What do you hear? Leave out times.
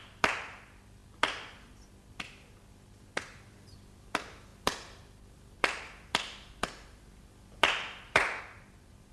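Hand clapping of a rhythm in two-four time.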